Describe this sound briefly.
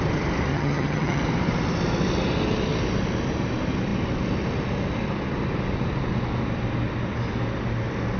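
City road traffic: cars and a motor scooter driving past, a steady rush of engines and tyres.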